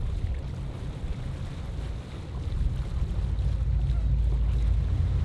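Boat engine running with a low, steady rumble that swells about halfway through, over the rush of water along the hull and wind buffeting the microphone.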